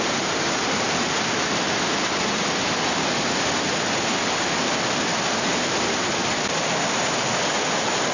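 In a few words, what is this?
rapids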